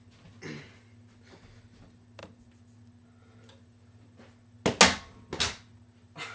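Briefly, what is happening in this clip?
Thrown objects knocking and clattering against an electric fan, over a steady low hum.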